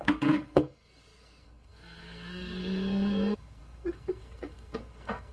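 A woman's drawn-out groan, rising slightly in pitch and cutting off abruptly about three and a half seconds in. Small sharp clicks and taps come just before it and after it.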